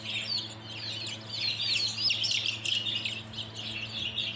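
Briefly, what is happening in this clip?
A flock of 13-day-old domestic chicks peeping continuously: many short, high, falling chirps overlapping, in quick runs.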